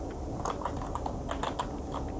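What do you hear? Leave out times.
Typing on a computer keyboard: quiet key clicks in short irregular runs.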